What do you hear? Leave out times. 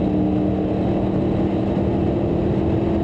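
The 1985 Buick Somerset TransAm/IMSA race car's engine running hard at high revs under race load.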